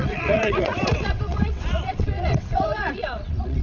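Several voices of children and adults calling out over a football pitch, overlapping. A few sharp knocks of a football being kicked cut through, the loudest about two and a half seconds in.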